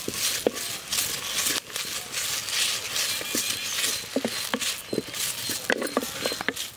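Fresh curry leaves being stirred and dry-roasted without oil in a clay pot with a wooden spatula: the leaves rustle and the spatula scrapes the pot in quick repeated strokes.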